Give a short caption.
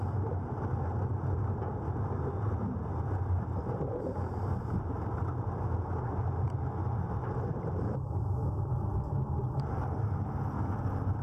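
Underwater noise beside a ship's hull, heard through an underwater camera: a loud, steady low rumble with hiss.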